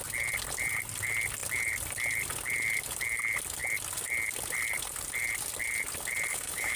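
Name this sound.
mole cricket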